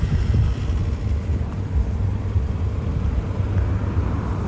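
Outdoor vehicle noise: a steady low rumble of cars around a busy gas station, swelling a little near the end.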